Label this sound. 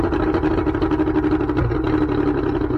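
outboard motor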